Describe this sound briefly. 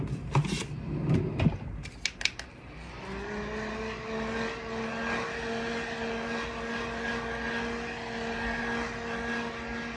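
A few clicks.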